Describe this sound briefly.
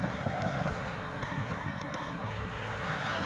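Small electric motors of a homemade remote-controlled car whirring as it drives and turns on a concrete floor, with wind on the microphone.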